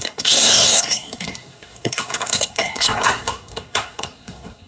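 Electric mini food chopper pulsed once, its motor whirring for about half a second as the blade chops minced meat. Then comes a run of plastic clicks and knocks as the chopper's lid and bowl are handled.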